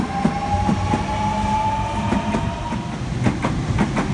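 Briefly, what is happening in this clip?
Double-deck electric suburban train (a Sydney Trains Millennium M-set) pulling out.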